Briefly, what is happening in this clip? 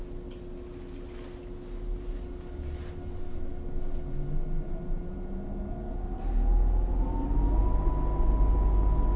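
AU712 roof-mounted air conditioner on a JR 115 series EMU car starting up, heard inside the car. A heavy low hum builds.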